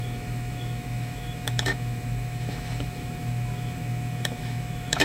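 A few faint, sharp computer mouse clicks, spaced a second or more apart, over a low steady hum.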